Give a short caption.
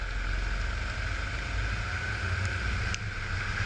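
Onboard sound of a go-kart running on a wet track.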